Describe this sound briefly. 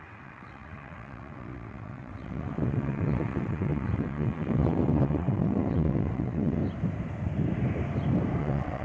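Airliner flying low overhead.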